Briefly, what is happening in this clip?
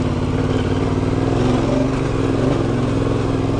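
Yamaha Ténéré 700's parallel-twin engine running steadily as the bike is ridden along a dirt track.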